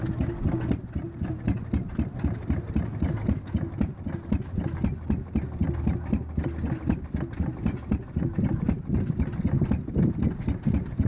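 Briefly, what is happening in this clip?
Antique Detroit Engine Works two-cycle, fuel-injected stationary engine running and belted to a small assay jaw rock crusher. The engine gives a rapid run of sharp beats, some louder than others.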